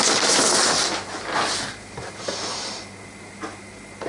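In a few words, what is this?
record sleeve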